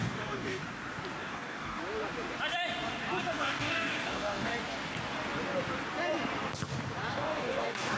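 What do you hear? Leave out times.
Players' voices calling out during play, with a few sharp thuds of a football being kicked.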